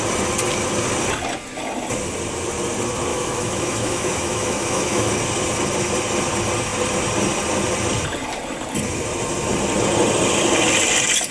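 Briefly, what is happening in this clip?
Milling machine spindle running while a 9.5 mm twist drill bores into a metal block held in a machine vise.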